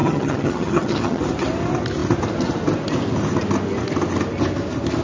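Indistinct chatter of a gathered crowd over a steady rumbling background noise, with scattered small clicks and knocks.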